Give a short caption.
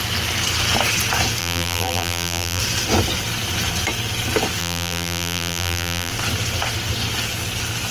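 Pork ribs sizzling steadily as they fry in oil in a pan.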